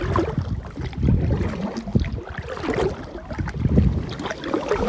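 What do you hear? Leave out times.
Paddle strokes in still water beside an Old Town Pack canoe.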